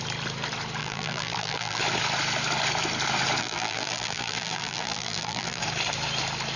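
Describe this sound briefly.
Dogs splashing and paddling in a pond, with scattered small splashes and ticks over a steady low hum.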